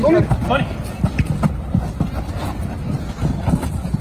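Football players' running footsteps and ball touches on an artificial-turf pitch: a scatter of soft, irregular thuds, with a shout in the first second.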